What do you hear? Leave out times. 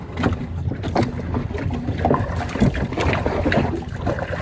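Irregular knocks and bumps from someone climbing about and handling things inside a wooden outrigger boat at sea. Under them runs a steady low noise of the boat on the water.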